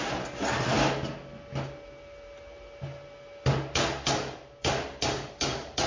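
Steel tube frame being handled on a metal workbench: scraping and rubbing of metal at first, then from a little past halfway a run of sharp, regular metallic knocks, about three a second, as the tube and threaded rod are worked into place.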